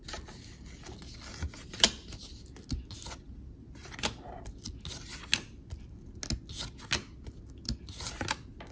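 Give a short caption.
Trading cards being handled and flipped through by hand: quiet rustling of card stock broken by scattered sharp flicks and snaps.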